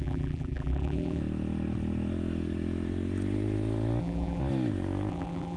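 Pit bike engine running under throttle while being ridden, the revs climbing for a couple of seconds, dropping sharply about four and a half seconds in, then picking up again.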